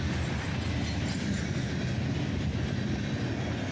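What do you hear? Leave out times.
Mixed freight cars of a Norfolk Southern manifest train rolling steadily past: a loud, even rumble of steel wheels on rail.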